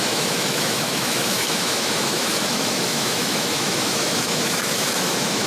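Steady, even rushing hiss of outdoor background noise, with a couple of faint short ticks about four and a half seconds in.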